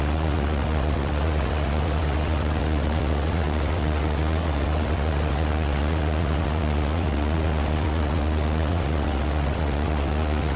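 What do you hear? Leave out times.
Cessna 172 single-engine piston propeller plane in flight, heard from inside the cabin: a steady engine and propeller drone with a strong low hum, unchanging throughout.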